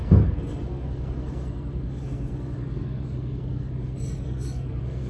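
A single low thump about a third of a second in, then a steady low hum from the cruise ship's machinery.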